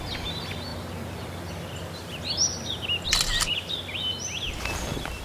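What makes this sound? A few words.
birds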